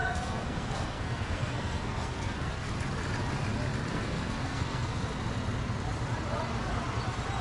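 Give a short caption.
Street traffic: motorcycle tricycles and other vehicles running along the road in a steady low rumble, with people's voices in the background.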